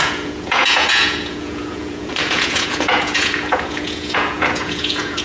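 Scattered sharp clicks and clinks of cutlery, shells and dishes as a steamed lobster is broken apart and boiled balut eggs are peeled with spoons, over a faint steady hum.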